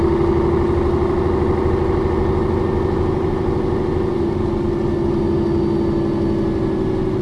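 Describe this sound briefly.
Mercedes-Benz O405 N2 city bus (1996) running, its engine sound steady with one strong hum. The level swells gently a few times.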